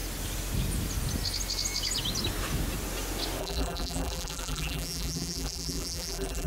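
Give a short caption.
Birds chirping and trilling in short scattered calls over a steady low outdoor rumble.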